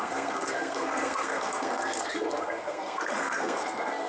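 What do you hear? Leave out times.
Honey dissolved in water poured from a stainless steel pot through a plastic funnel into a glass carboy of fermenting mead, a steady splashing stream: the back-sweetening of the mead.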